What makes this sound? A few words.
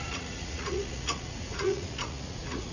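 ticking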